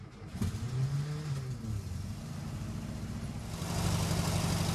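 1972 Volkswagen Super Beetle's air-cooled flat-four engine on a cold start: it fires within about a second of the key being turned, revs up and falls back, then settles into a steady, evenly pulsing idle. About four seconds in it becomes louder, heard close to the open engine lid.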